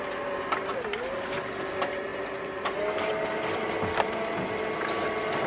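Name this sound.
forklift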